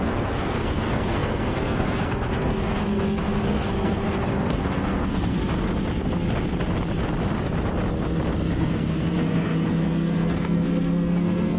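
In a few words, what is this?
motorcycle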